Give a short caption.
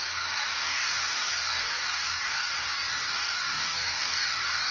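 Standing narrow-gauge steam locomotive hissing steadily as it vents steam, with a steady low hum underneath.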